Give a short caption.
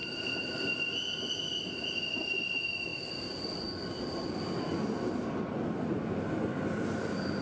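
Rhaetian Railway Bernina-line train running, heard from a passenger window: a continuous rumble of wheels on rail with a steady high-pitched squeal from the wheels on a tight curve.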